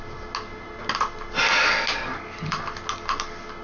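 Irregular clicks and taps on a computer keyboard, a handful of separate strokes spread over the seconds, with a short hiss just before the middle.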